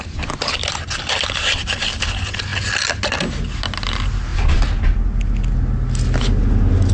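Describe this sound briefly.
Irregular metallic clinks, rattles and scrapes of hand tools and parts being handled while spark plugs are changed.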